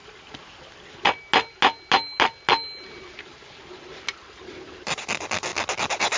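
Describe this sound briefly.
Hand work fitting a flintlock rifle's barrel and stock: two quick runs of light taps.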